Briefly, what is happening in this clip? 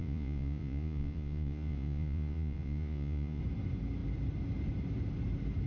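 Cabin noise inside a Boeing 737 descending on approach: the steady rumble of the engines and airflow.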